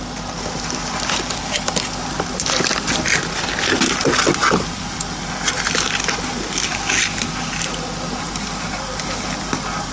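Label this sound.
handling noise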